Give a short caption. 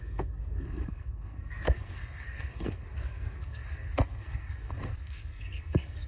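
A hand hoe striking hard, dry earth while a pit is dug, with loose clods and bricks knocked into place around its rim.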